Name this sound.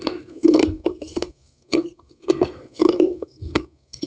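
clay chewing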